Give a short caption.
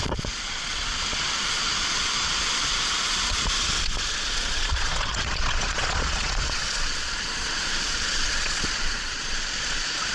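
Rushing waterfall water close to the microphone, a steady roar of white water.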